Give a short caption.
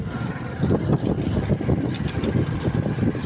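Motorcycle engine running while the bike is ridden, with an uneven low rumble throughout.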